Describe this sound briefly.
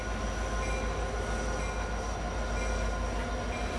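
Norfolk Southern EMD GP60 diesel-electric locomotive passing at close range.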